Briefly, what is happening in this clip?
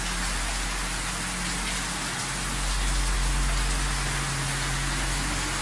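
Heavy rain pouring down, an even, steady hiss.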